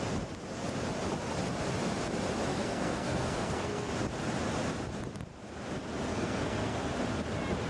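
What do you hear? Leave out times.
Steady loud rushing noise of a moving narrow-gauge train.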